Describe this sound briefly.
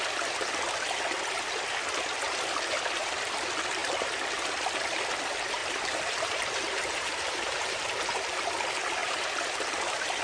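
Steady, faint, even hiss with no events or changes.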